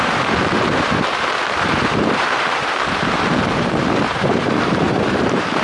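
Heavy rain falling on open water, a steady dense hiss of drops striking the surface, with irregular low gusts of wind rumbling through it.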